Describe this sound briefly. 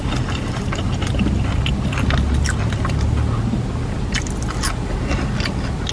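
Close-miked chewing of crispy fried fast food, starting on waffle fries: a steady run of small crunches and wet mouth clicks.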